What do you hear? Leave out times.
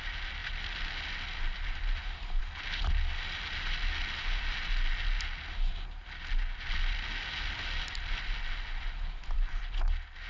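Mountain bike descending a leaf-covered dirt trail, heard from a helmet-mounted camera: a steady rush of tyre and wind noise with low wind rumble on the microphone. Several sharp knocks come as the bike hits bumps.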